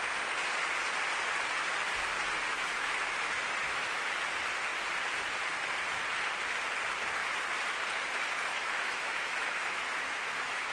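Large theatre audience applauding, dense and steady.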